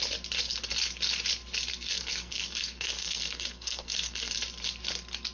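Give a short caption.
Crinkly plastic ramen packaging being handled: a dense, irregular run of crackles and rustles.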